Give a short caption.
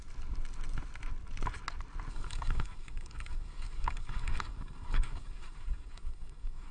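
Skis running downhill through fresh snow.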